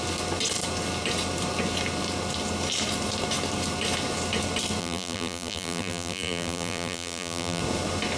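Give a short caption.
Silicone spatula scraping and tapping against a pan while stirring a thick almond-flour and sugar-syrup mixture: scattered short, faint strokes over near silence.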